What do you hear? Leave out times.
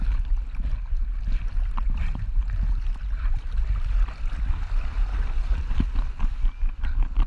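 Water splashing and sloshing around a Boston Terrier as it wades and paddles in shallow surf, heard up close from a camera on its back, over a steady low wind rumble on the microphone.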